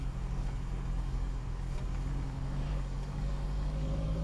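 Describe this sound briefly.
SUV engine running steadily as it drives slowly over a bumpy dirt track, heard from inside the cabin. The drone rises and falls a little with the throttle. There are a few knocks and rattles from the bumps.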